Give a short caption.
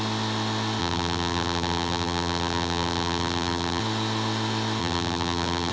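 Microlight trike's engine and propeller idling steadily on the ground.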